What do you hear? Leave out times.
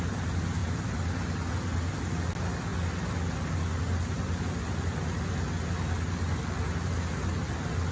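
The Wright R-2600-20 fourteen-cylinder radial engines of TBM Avenger torpedo bombers are running up, giving a loud, steady, deep drone.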